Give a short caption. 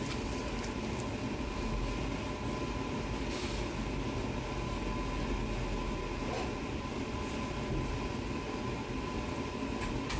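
A steady mechanical drone with a constant hum, like a machine running, with a few brief clicks and knocks scattered through it.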